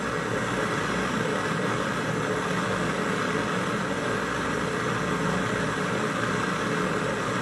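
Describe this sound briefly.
Handheld gas welding torch fed from a gas canister, its flame burning steadily on a copper-to-iron refrigerator compressor pipe joint, heating it for brazing.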